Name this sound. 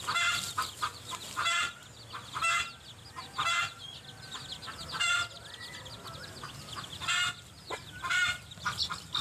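chicken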